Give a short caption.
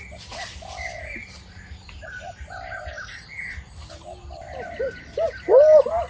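Forest birds calling: many short chirps and whistled notes.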